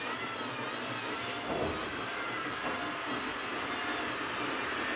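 Electric jigsaw running and cutting into solid wood: a steady motor whine that wavers in pitch as the blade takes load, with a brief knock about two seconds in.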